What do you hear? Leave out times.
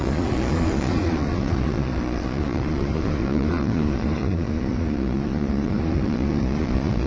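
Steady road and tyre noise with engine hum, heard inside the cabin of a car cruising on a highway.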